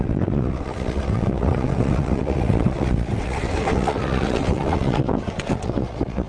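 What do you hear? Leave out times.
Express passenger train running at speed, heard from on board: a steady rumble and rattle of the coach on the rails, with wind noise on the microphone.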